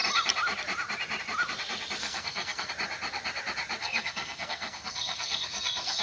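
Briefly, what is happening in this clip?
A Pakistani bully dog panting steadily with its mouth open.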